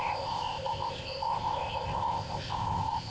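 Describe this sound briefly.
Birds calling in the bush.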